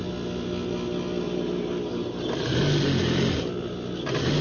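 Industrial lockstitch sewing machine running: a steady motor hum, broken by two louder runs of fast stitching, one about two and a half seconds in and another near the end.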